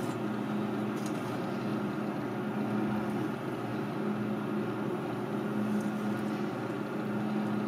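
A steady machine hum: a constant low drone over an even hiss.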